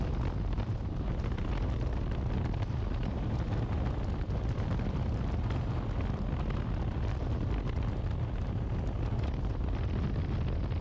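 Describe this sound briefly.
Motorcycle riding along at speed: engine running under heavy wind rush on the microphone.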